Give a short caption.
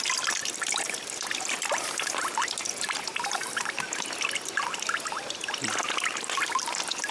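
Water trickling and splashing in many small, irregular splashes and drips.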